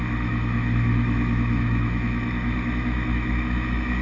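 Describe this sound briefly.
Paramotor engine running steadily in flight.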